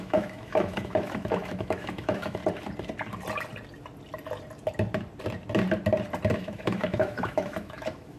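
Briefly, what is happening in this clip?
A long metal spoon stirring lemonade in a plastic pitcher.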